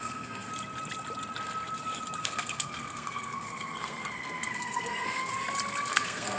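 Distant emergency-vehicle siren: a steady high tone that sags a little past the middle and rises again, over scattered light clicks. A low, steady pitched hum comes in near the end.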